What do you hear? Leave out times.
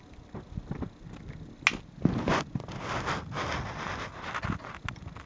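Java macaque smacking its lips and tongue in a run of short, sharp clicks while chewing breath strips.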